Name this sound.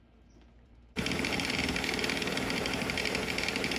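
power tool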